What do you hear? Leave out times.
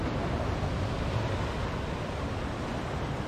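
Ocean surf washing onto a beach.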